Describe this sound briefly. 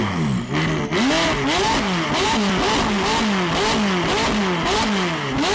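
Straight-piped McLaren 570S twin-turbo V8 being free-revved while parked.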